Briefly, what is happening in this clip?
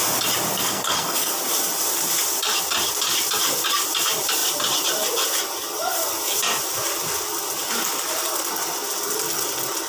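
Fried rice stir-frying in a large wok: a metal spatula scrapes and clanks against the wok in bursts over steady sizzling.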